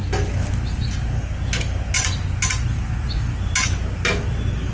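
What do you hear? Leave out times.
E6013 welding rod tapped and scratched against the steel step in a string of short, sharp clicks, about eight of them, as it tries to strike an arc that never catches. The rig isn't making a good connection.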